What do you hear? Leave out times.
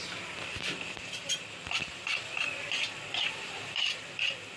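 A spatula stirring and pressing thick cooked semolina dough around a non-stick frying pan: a run of short, irregular scrapes and clicks against the pan.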